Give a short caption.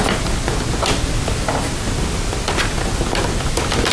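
A small Phillips screwdriver driving tiny screws into the plastic screen frame of a laptop, with scattered clicks and handling noises.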